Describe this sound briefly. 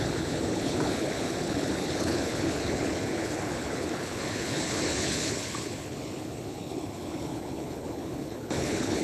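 Ocean surf washing steadily onto the beach.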